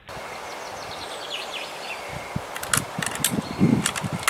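Open-air background hiss with a few faint bird chirps, then a handful of sharp clicks and low knocks from about three seconds in.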